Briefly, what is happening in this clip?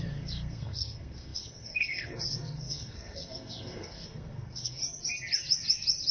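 Several songbirds singing and calling.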